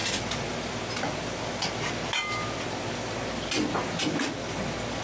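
Ceramic plates and utensils clinking and knocking on a steel kitchen counter as curry rice is plated: a string of sharp knocks, one about two seconds in ringing briefly, and a quick cluster near the end. A steady hiss of kitchen noise runs underneath.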